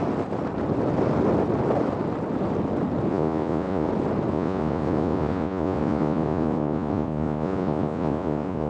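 Steady rushing noise of MBTA commuter rail coaches rolling slowly past, mixed with wind on the microphone.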